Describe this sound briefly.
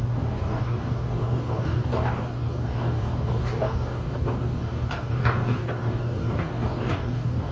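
LG DLE7300WE electric clothes dryer running: a steady low hum of the motor and turning drum, with irregular soft knocks as the tumbling load of bed linens drops inside the drum.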